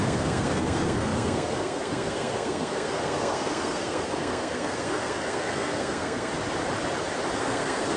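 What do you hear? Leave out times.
Rough sea surf breaking and washing over shoreline rocks.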